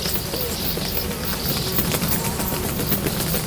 Lombron, France - Greenhouses
The Lombron farm is a huge gardening farm, producing a gigantic diversity of vegetables. Into the greenhouses, there's a lot of insects, prisonners into the tarpaulins. These insects try to go out, it makes the innumerable poc-poc sounds on the transparent tarpaulins. Outside, swallows wait, and regularly catch every insect going out.
14 August